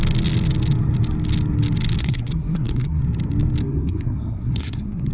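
Corvette's V8 engine heard from inside the cabin while driving on a wet track, over tyre and spray hiss from the wet road. The engine note drops about halfway through, climbs again, then drops once more near the end.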